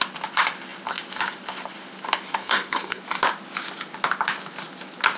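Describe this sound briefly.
A rolled paper tube being folded and pressed flat by hand into a small rectangle: the paper crinkles, with irregular sharp crackles as it creases.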